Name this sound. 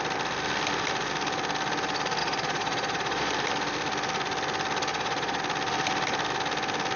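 machine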